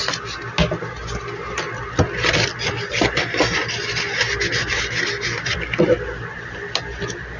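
Paper dollar bills being handled and laid down: soft rustling and rubbing of paper, with a few light, sharp taps and clicks scattered through it.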